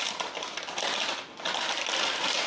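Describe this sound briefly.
A white takeout paper bag rustling and crinkling as it is handled and opened by hand, a dense crackle with a few brief pauses.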